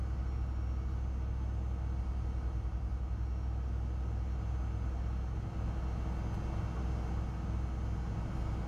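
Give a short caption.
Fokker 100's Rolls-Royce Tay turbofan engines heard from the cabin, running at low power with a steady hum.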